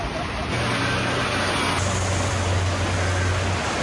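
Steady low mechanical hum over the general din of a busy transit station. The hum starts about a second in and stops just before the end.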